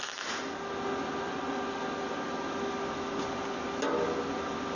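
A MIG welder's arc crackles for well under a second as a single tack weld is struck on thin sheet-steel car-body panel. About four seconds in comes a single short metallic knock, over a steady hum.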